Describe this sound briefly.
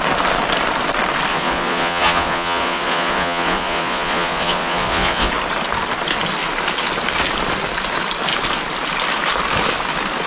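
Steady rain falling, with scattered sharper drops and drips standing out over the even hiss.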